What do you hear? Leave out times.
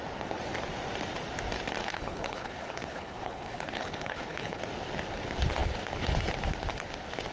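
Rain falling steadily, with many sharp ticks of single drops hitting a surface.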